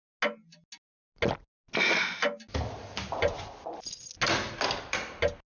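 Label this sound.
keys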